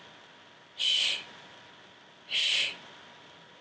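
A person exhaling sharp 'shh' hisses through the teeth, one short hiss about every second and a half, in time with each repetition of a bridge exercise.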